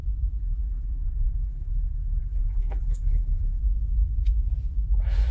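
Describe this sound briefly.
A steady low rumble.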